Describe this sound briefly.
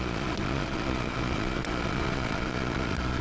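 Yamaha MT-03 motorcycle cruising at a steady pitch in a high gear, with heavy wind and road noise on the helmet microphone.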